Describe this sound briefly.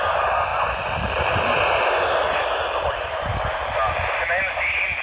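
Voices of amateur radio stations coming out of a Yaesu FT-470 handheld's speaker, received through the AO-91 FM satellite.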